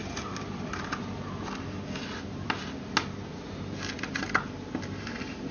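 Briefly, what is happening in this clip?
Thin plastic tool slicing and scraping through kinetic sand: soft, faint crunching.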